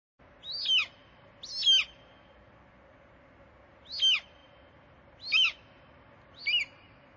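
Eagle calling: five short, high calls, each sliding down in pitch, over a faint steady hiss.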